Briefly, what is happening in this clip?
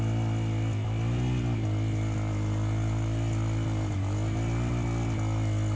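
Motorcycle engine running under way, its pitch rising and falling again and again as the throttle opens and closes and the gears change.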